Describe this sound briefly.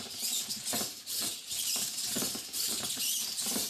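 Small hobby servo motors driving a 3D-printed, finger-like crawling robot, its plastic parts clicking and scraping on a wooden floor as it crawls: a continuous, rapid, irregular clatter of small clicks.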